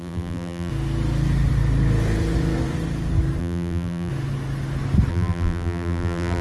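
A low, steady motor hum with a deep rumble, swelling in about half a second in and stopping with a short knock about five seconds in.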